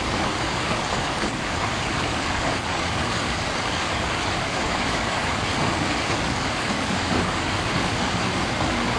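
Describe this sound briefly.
Steady rain falling on dense tropical foliage, drops hissing evenly on palm fronds and broad leaves.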